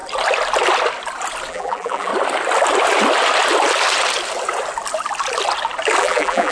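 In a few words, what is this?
sea waves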